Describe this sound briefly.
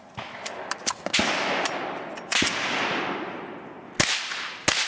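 GSG-5 .22 LR rifle firing rapid shots in quick strings of two or three, each a sharp crack with a short echo.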